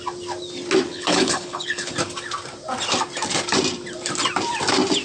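Chickens clucking, with short chirps and scattered clicks throughout.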